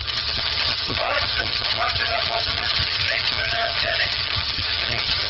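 Scratchy old record playing: a steady hiss and crackle of surface noise over a thin, muffled intro of pitched instrument notes. A singer comes in right at the end.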